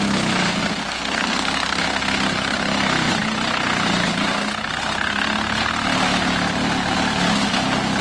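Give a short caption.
Loftness Timber Ax Extreme PTO-driven tree and brush shredder running on a tractor, its rotor chewing into a brush pile while the tractor engine works under load: a steady, dense mechanical drone with a low hum that wavers in pitch.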